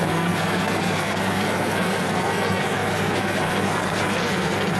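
Pot of pork ribs in coconut milk and water bubbling on the stove, a steady fizzing simmer with fine crackles over a steady low hum.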